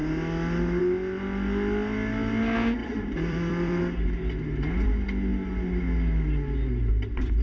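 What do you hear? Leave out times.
Renault Clio Sport rally car's four-cylinder engine heard from inside the cabin, revving up and falling off again and again as the car accelerates and slows through a run of bends.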